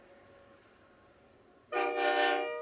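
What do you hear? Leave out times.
A GE C44ACi diesel-electric freight locomotive, its 16-cylinder GE 7FDL engine running with a steady drone as it hauls the train.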